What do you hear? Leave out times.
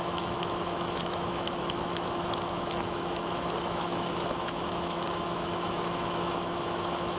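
Brushless electric motor and propeller of a Bixler 1.1 RC plane (Turnigy 2826-6 motor, 8x3.4 prop) running at a steady pitch in flight, heard through the onboard camera's microphone under a heavy rush of airflow noise.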